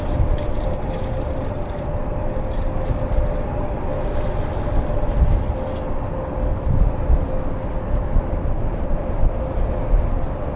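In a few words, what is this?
turboprop aircraft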